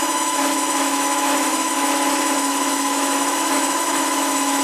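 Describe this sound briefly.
A DIY micro lathe's spindle, driven by a CNC rotational axis, runs steadily with a whine while a cutter tool turns a brass rod.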